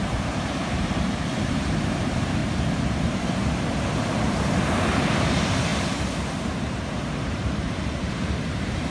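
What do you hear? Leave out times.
Ocean surf breaking on a sandy beach.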